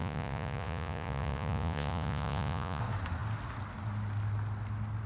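A vehicle engine running at low revs, a steady low hum that shifts slightly in pitch, under a haze of wind or traffic noise with a few faint clicks.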